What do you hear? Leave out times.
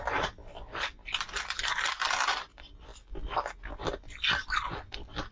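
Close-miked crunching of ice being bitten and chewed: dense runs of sharp cracks and crackles.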